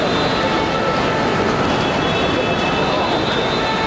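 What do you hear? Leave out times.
Steady mix of road traffic noise and a crowd of indistinct voices at the kerbside.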